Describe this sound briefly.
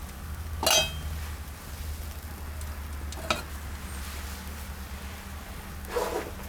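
Pine twigs burning in a small wood-gas (TLUD) camp stove under a metal pot, heard as a quiet fire with a few scattered sharp pops and clicks.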